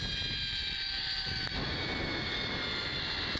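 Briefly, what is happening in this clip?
Zipline trolley pulleys whining along the steel cable at speed, mixed with wind rushing over the microphone.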